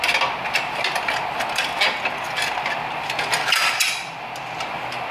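Irregular metallic clicks and clinks of a hand tool working the exhaust header flange nuts on a Harley-Davidson FXDR 114, over a steady background hiss; the clicking stops about four seconds in.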